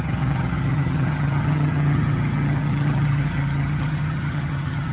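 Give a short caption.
A steady low rumble with a fine, even pulse.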